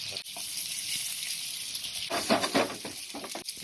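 Thin-sliced potatoes and crushed garlic sizzling in hot oil in a frying pan, a steady hiss with a louder stretch a little past halfway.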